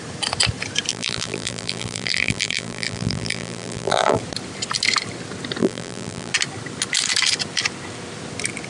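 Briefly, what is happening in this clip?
Small metal parts clicking and clinking as FAL rifle handguard halves and a bolt with washers are handled and fitted together: a run of light clicks and scrapes.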